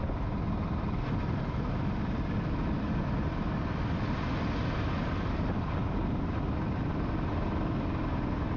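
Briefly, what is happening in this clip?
Motorbike being ridden through city traffic: a steady, loud rush of engine, road and wind noise.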